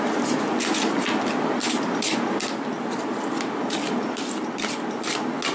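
A deck of oracle cards being shuffled by hand: an irregular run of crisp card snaps and rustles.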